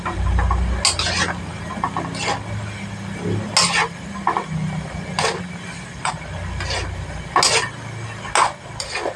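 Metal spoon stirring instant noodles in a wok of boiling water, with sharp clinks of the spoon against the pan about once a second over a low steady hum.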